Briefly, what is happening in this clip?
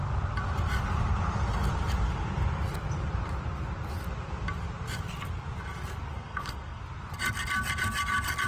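Abrasive scraping and rubbing on rusted metal, as in cleaning rust off an old metal poor box.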